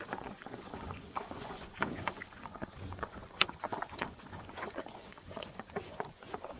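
Bison chewing and crunching range cubes, close up. Irregular crisp crunches and clicks run throughout, with two louder sharp cracks, one about halfway through and one near the end.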